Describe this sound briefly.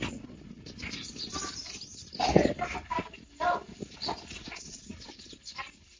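Animal calls, a few short ones spread out.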